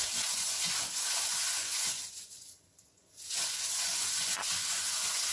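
Plastic-gloved hand rubbing and mixing a crumbly flour-and-ghee mixture in a glass bowl: a soft, dry rustling that cuts out for about a second midway, with a single light tap near the end.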